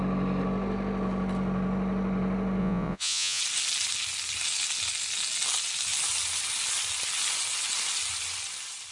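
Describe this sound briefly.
Chevrolet Lanos just cold-started in hard frost, idling with the heater blowing: a steady hum heard from inside the cabin.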